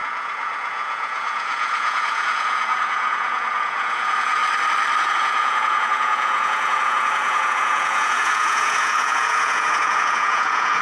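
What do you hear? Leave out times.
ESU LokSound 5 sound decoder in a model Australian P class diesel locomotive, playing through a small 22x13x6 mm bass-enhanced speaker: the diesel engine idles.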